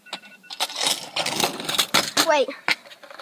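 Kick scooter clattering on hard ground during a failed trick attempt: a run of metallic rattles and clacks, with one sharp clack about two seconds in.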